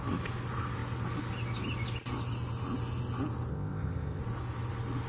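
Steady high-pitched drone of summer insects with a low steady hum underneath, a few faint chirps about one and a half seconds in and a brief click soon after.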